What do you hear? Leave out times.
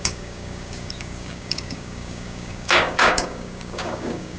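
Two-burner Coleman propane stove's sheet-metal case being opened and handled: the latches, lid and wire grate clatter, knock and scrape in a run of rattles.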